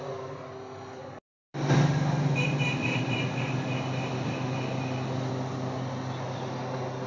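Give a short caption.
A steady mechanical drone with a low hum, like running machinery.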